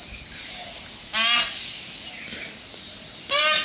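A bird calling twice, two short pitched calls about two seconds apart, with faint high chirping near the start and end.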